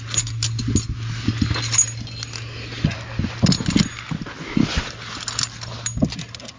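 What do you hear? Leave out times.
Metal climbing hardware clinking: carabiners knocking and clipping against a bolted belay anchor's steel chain and ring, in many short, sharp clicks and jangles.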